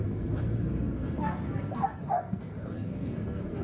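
A dog giving three short barks near the middle, the last two close together and the loudest, over background chatter.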